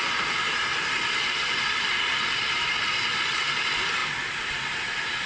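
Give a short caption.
Steam hissing steadily and loudly from LMS Jubilee Class 4-6-0 steam locomotive no. 45690 'Leander' as it stands with steam pouring out around its cylinders.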